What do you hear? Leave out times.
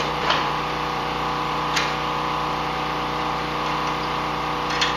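Scattered light clicks and knocks of parts and tools being handled in a snowmobile's engine bay, about ten in all.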